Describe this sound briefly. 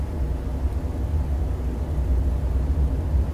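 Steady low rumble with a faint hiss underneath, with no distinct clicks or other events.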